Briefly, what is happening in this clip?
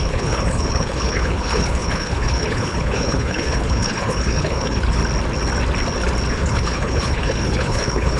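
Steady trickling, flowing pool water.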